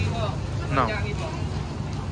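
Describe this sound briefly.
Street ambience of scattered voices and chatter over a steady low rumble of vehicle engines and traffic.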